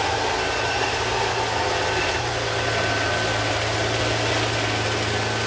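Neato D7 robot vacuum running: a steady whir from its suction motor and brush, with a faint high whine and a low hum that grows a little stronger about two and a half seconds in.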